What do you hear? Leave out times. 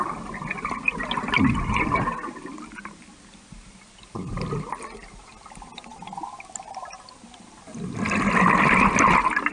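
A cave diver breathing underwater.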